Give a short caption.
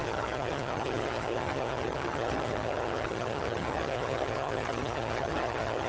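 Water lapping and splashing steadily against a dock, a constant watery rush.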